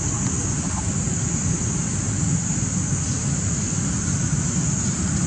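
A steady, high-pitched insect drone, unbroken throughout, over a low, even rumble.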